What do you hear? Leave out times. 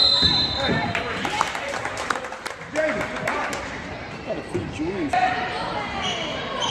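A basketball being dribbled and bouncing on a hardwood gym floor, with players' and spectators' voices echoing around the gym.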